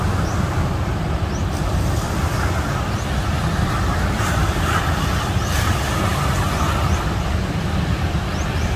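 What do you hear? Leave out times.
Steady noise of heavy ocean surf breaking offshore, a constant low rumble with no breaks.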